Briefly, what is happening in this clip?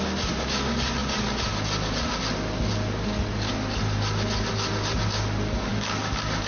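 A garlic clove being grated on a stainless-steel grater.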